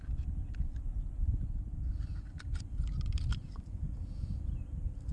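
An oyster knife scraping and clicking against the shell of a large oyster as it is pried open by hand: a scatter of small clicks and scrapes, busiest around the middle. Under it runs a steady low rumble.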